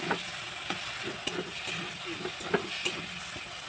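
A spatula stirring and scraping a thick paste as it fries in oil in a steel wok, with a steady sizzle and scattered clicks of the spatula against the pan.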